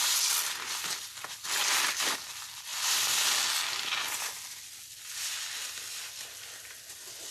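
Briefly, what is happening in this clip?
Wet sponges full of pine-cleaner suds being squeezed.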